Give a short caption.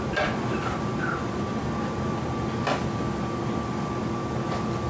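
Light scattered clicks and taps of a steel rule and pencil being handled against a guitar's wooden rims as positions are marked, over a steady faint hum.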